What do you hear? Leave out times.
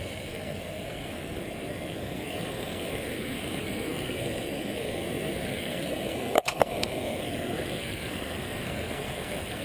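Steady rushing of creek water.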